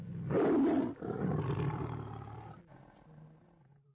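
A loud animal roar in two parts: the first and loudest about half a second in, a brief break just after one second, then a second, longer roar that fades out by about three and a half seconds.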